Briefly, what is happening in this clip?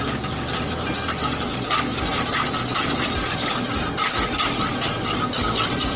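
Wire balloon whisk beating lemon juice, Dijon mustard and honey in a stainless steel mixing bowl: rapid, continuous clicking and scraping of the wires against the metal bowl. The dressing base is being blended before any oil goes in.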